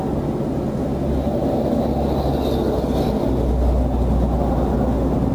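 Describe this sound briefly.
Steady rumble of highway traffic passing close by, with a low engine hum underneath.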